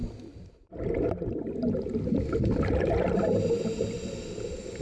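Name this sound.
underwater water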